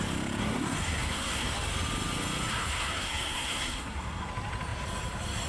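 Motorcycle engine running at low revs while creeping through a crowd, a steady low rumble; a short pitched hum sits over it in the first second.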